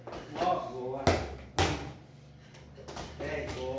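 A ball hitting a hard tiled floor twice, about half a second apart, with short bits of voice before and after.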